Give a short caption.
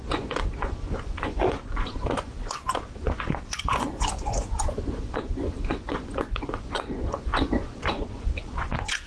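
Close-miked biting and crunching into a frozen ice cream bar, many sharp crunches in quick succession.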